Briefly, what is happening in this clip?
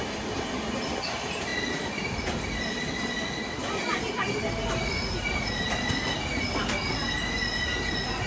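Indian Railways passenger train running past a freight train on the next track, heard from an open coach doorway: a steady rumble of wheels on rail with a few sharp clacks.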